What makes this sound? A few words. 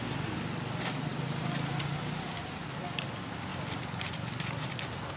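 leaves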